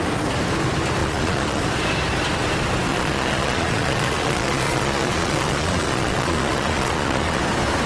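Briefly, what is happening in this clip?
Steady city traffic and road noise heard from a moving vehicle in slow traffic: a dense, continuous rumble and hiss.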